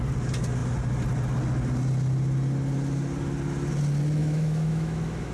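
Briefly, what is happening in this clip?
A 1967 Ford Mustang's 390 cubic-inch S-code V8 under way on the road, heard from inside the cabin. The engine note climbs and falls several times.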